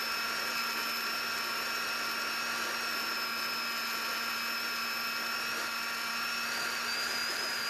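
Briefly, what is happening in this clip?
Electric motor and propeller of an AXN foam RC plane in flight, heard from its onboard camera: a steady motor whine with a constant low hum over a rush of noise.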